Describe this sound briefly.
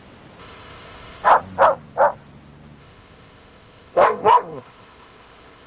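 Groenendael Belgian Shepherd dogs barking at night.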